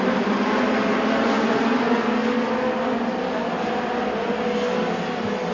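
Mini stock race cars running at speed on a dirt oval, heard as a steady drone of overlapping engines.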